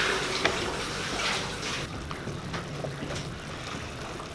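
A pot of chicken broth boiling: a steady watery bubbling, louder in the first two seconds and fainter after, with a few light clicks.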